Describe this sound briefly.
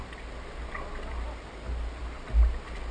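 Uneven low rumble of wind buffeting the microphone of a bow-mounted camera on a bass boat.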